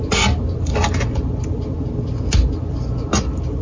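Metal spatula clicking and scraping against a griddle while flipping a sauce-covered turkey patty: about four short knocks, the sharpest about two and a half seconds in.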